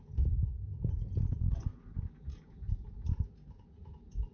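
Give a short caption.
Small amounts of liquid poured and dripped from a small glass beaker into a larger glass beaker of stirred carbon slurry. Light ticks and taps of glass are scattered through.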